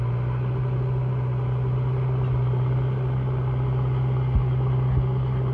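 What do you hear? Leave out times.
Diesel engine of a JCB backhoe loader running steadily under load as its front bucket pushes snow along the road.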